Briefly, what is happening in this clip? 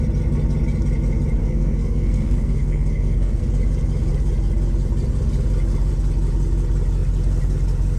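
A boat engine running steadily at low speed, loud and close, with a deep hum.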